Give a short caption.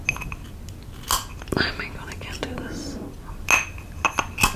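A lighter being clicked to light a candle inside a ribbed glass jar held close to the microphone, with sharp clicks and small glassy clinks scattered through.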